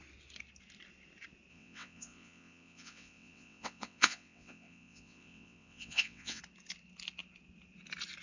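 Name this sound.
aluminium foil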